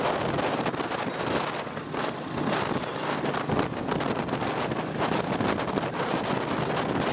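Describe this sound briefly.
Wind buffeting the microphone on a moving motorbike, a steady rushing noise.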